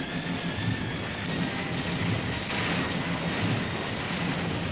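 Tank engine running with its tracks clattering and squealing in a continuous low rumble, with a few short bursts of harsher noise from about three seconds in.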